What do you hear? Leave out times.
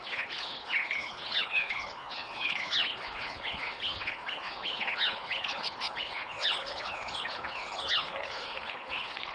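Small songbirds chirping and calling in a busy run of short, high chirps.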